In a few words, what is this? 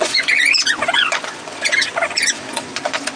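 wood squeaking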